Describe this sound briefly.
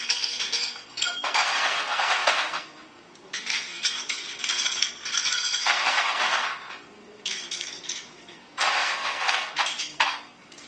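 Ice cubes rattling and clinking as they are scooped from the freezer into a glass.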